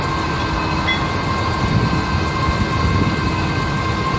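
Propane-fuelled Hyundai forklift engine idling steadily: a low rumble with a steady high tone over it.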